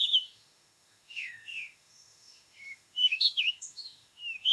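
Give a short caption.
Birdsong.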